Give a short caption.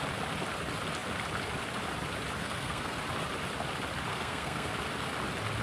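Small river flowing, a steady even rush of moving water.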